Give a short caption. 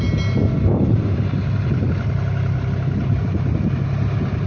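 John Deere 5103 tractor's three-cylinder diesel engine running steadily under load as the tractor works through flooded paddy mud and water.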